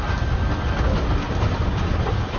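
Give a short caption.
Railway carriages running along the track at speed: a steady rumble with the wheels clicking over the rail joints.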